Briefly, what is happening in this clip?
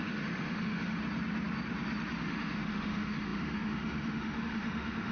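Model railroad freight cars rolling past on the track: a steady rumble and hum of the wheels running over the rails.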